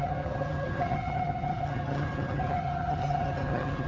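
Level-crossing warning alarm sounding two notes in turn, a higher and a lower one, each held just under a second, over the low rumble of a train passing close by.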